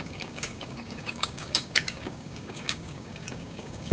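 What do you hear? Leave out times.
Close-miked eating sounds: people chewing and smacking while their hands pick through boiled seafood, giving scattered sharp wet clicks.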